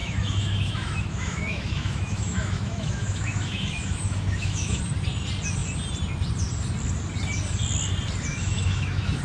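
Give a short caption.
Outdoor park ambience: small birds chirping and twittering in many short calls, some sweeping down in pitch, over a steady low hum.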